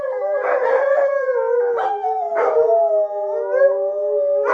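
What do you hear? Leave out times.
Three Alaskan Malamutes howling together in a sustained chorus. Their overlapping voices waver and slide up and down in pitch, with short sharp yips breaking in here and there.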